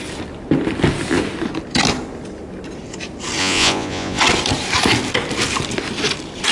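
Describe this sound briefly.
Plastic packaging around a Brita water-filter jug rustling and crinkling in irregular bursts as it is unwrapped, along with the cardboard boxes being handled.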